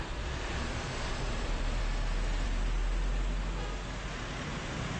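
Street traffic: a steady low rumble of passing vehicles, swelling for a couple of seconds around the middle and then easing off.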